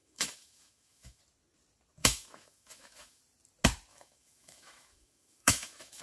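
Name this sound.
chopping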